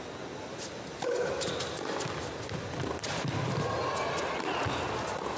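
A tennis rally on an indoor hard court. A second serve is struck about half a second in, then the ball is hit back and forth in a string of sharp racket strikes and bounces over a low murmur of arena noise.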